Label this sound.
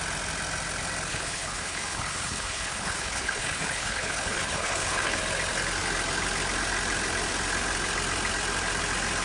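diesel engine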